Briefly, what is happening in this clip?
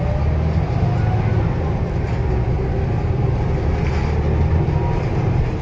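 Interior sound of a Scania L94UB city bus pulling away and gathering speed.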